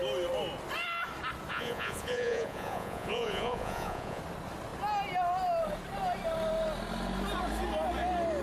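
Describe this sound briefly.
Voices of a small outdoor group talking and calling out, not clear enough to make out words, some of them drawn-out calls.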